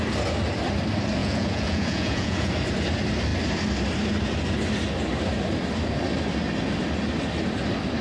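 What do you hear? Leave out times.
A mixed freight train of covered hoppers, gondolas and boxcars rolling past close by: a steady, loud rumble of steel wheels on rail.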